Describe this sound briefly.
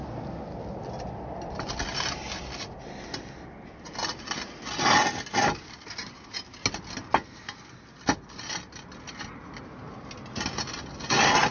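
Concrete roof tiles scraping and clacking against each other as they are shifted and seated back into place. There are several sharp clicks and a few longer scrapes.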